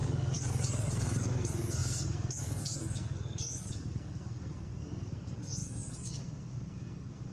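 Young macaque giving distress cries: a series of high-pitched squeals that rise and fall, about eight in the first four seconds and one more about six seconds in, over a steady low rumble.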